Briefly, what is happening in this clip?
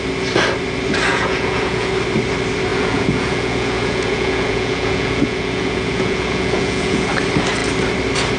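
Pen scratching and rubbing on a sheet of paper on a wooden tabletop as a map is drawn.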